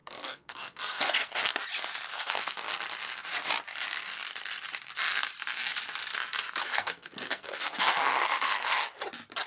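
Inflated latex twisting balloon rubbed, squeezed and twisted in the hands, bubbles turning against each other: a near-continuous scratchy, crinkly rubbing with short breaks.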